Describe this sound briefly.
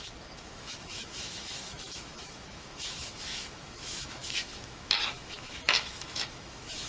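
Repeated short rubbing strokes across watercolour-wet journal paper, coming irregularly.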